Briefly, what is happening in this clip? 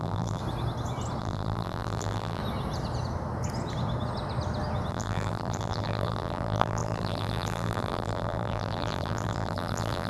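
Outdoor roadside ambience.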